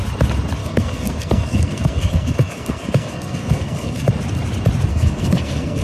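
Footsteps at a steady walking pace, about two soft knocks a second, heard faintly against light outdoor background noise.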